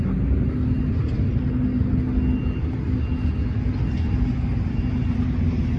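Steady low rumble of road traffic and vehicle engines, with a continuous engine hum.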